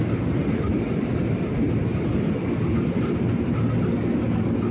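Steady low rumble of a train beside the platform, a KRL electric commuter set being moved by locomotive, with no distinct wheel clicks.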